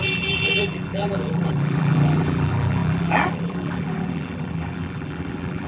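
Road traffic background: a short high horn toot at the start, then a vehicle engine's low hum that swells and fades over the next few seconds, with brief voices.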